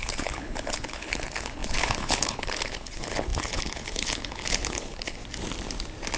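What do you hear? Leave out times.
Small plastic parts bags crinkling and rustling in irregular bursts as they are handled.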